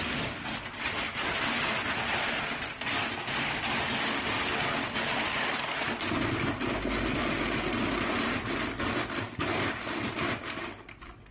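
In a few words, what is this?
paper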